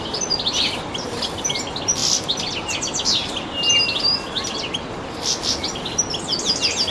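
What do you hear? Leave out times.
Goldfinches twittering: many rapid, high chirps and short trills in repeated bursts throughout, over a faint steady background hiss.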